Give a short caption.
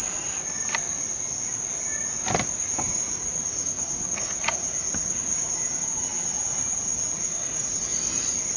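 Crickets trilling steadily at a high pitch in a continuous night chorus.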